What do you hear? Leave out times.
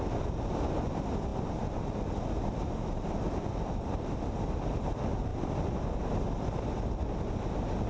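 Steady wind rushing over the microphone, mixed with road noise, from travelling at highway speed.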